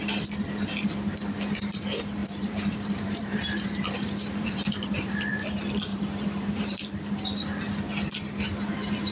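Close-up eating sounds: chewing and wet mouth smacking over mouthfuls of rice and fried fish eaten by hand, with fingers mixing rice against a steel plate. It comes as many short, sharp clicks, over a steady low hum.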